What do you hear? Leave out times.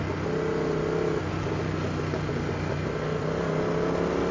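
Yamaha MT-07's parallel-twin engine running as the bike rides downhill: a steady low drone.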